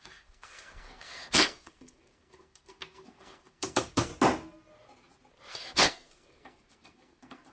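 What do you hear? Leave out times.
Wooden furniture parts and hand tools being knocked and set down: a handful of sharp knocks and clatters, some with a short ring, in small groups with quiet in between.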